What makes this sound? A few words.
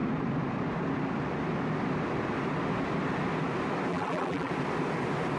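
subway train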